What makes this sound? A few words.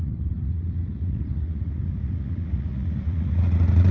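motorcycles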